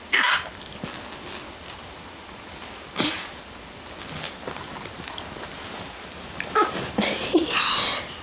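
Baby of seven to eight months making short, high-pitched squeals, falling in pitch, a few seconds apart.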